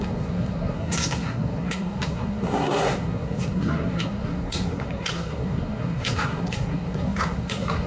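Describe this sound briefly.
Close-up eating sounds of cold kimchi noodles: wet chewing and scattered small clicks.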